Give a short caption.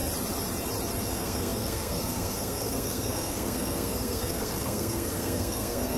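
Helicopter engines and rotor running loud and steady, heard close from aboard at the open cabin door while it hovers for a winch rescue.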